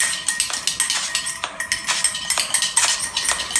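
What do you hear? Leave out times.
Fast, dense metal clinking and rattling of a spoon stirred hard in a cup and a metal cocktail shaker being shaken to mix a drink.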